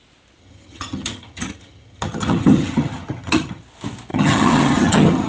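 Plastic clicks and knocks of the Arçelik 5083 washing machine's detergent drawer being handled. About four seconds in, a steady rush of water begins as the machine fills.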